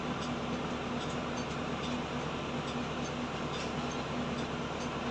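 Steady, noisy background din with a low hum that comes and goes, and a few faint ticks; no distinct chopping strikes.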